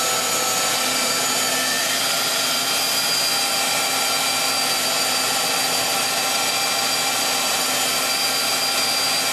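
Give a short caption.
Handheld power drill running steadily under load, its bit cutting through a guide fixture into an aluminum Harley-Davidson Twin Cam cylinder head to make the hole for a 10 mm manual compression release. The steady whine has several pitches at once that waver slightly as the bit bites.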